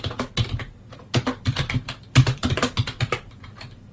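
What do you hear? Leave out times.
Typing on a computer keyboard: quick bursts of keystrokes with short pauses between them.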